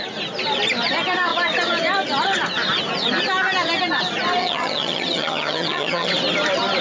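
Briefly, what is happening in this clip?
Chickens clucking.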